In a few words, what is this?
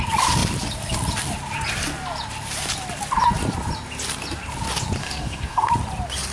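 bird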